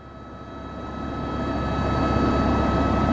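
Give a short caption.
Helicopter cabin noise in flight: the steady rush of the rotor and engine with a constant high turbine whine.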